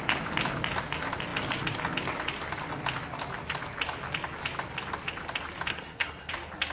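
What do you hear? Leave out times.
Audience applauding.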